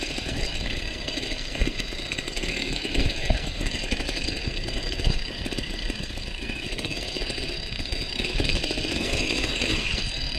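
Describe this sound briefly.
Trials motorcycle engine running at low, varying revs while the bike is ridden slowly over rough ground, with scattered knocks as it strikes rocks and roots.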